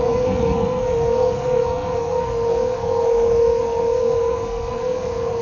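Outdoor tornado warning siren sounding a steady tone that holds one pitch, swelling a little in loudness toward the middle and easing off near the end, over a low rumble.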